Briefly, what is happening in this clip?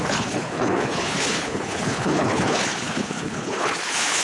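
Wind buffeting the microphone in uneven gusts over the rushing wash of choppy water against a sailboat's hull as it sails.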